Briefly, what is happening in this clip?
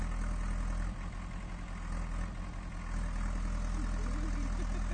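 JCB backhoe loader's diesel engine running steadily.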